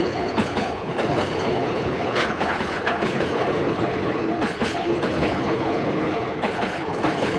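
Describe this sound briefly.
Loaded JR Freight container wagons rolling past close by, a steady, loud rumble of wheels on rail with a continuous clatter of knocks as the wheels pass over rail joints.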